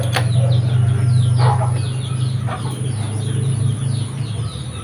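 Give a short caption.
Small birds chirping busily in the background, with a few sharp metal clicks as bolts and an Allen wrench are handled at the handlebar riser.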